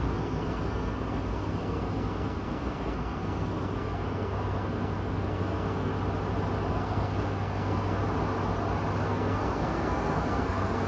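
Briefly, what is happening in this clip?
Mazda Miata convertible driving at road speed with the top down: steady wind rush and road noise over a constant low engine drone.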